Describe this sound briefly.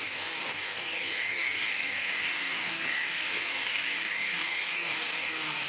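Electric mixer grinder running steadily and loud, its blades grinding raw chicken with garlic, ginger and chillies into mince in the steel jar.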